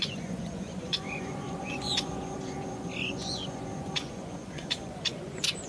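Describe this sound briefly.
Wetland ambience: birds calling, with about a dozen short, sharp clicks at irregular intervals and a few chirps.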